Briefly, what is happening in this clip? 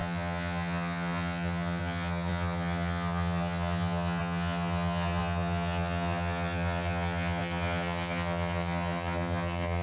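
Big Ford tractors' diesel engines working steadily as they pull cultivators through the field.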